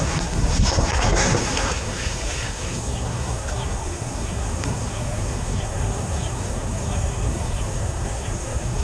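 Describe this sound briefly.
Wind rumbling on a small action-camera microphone.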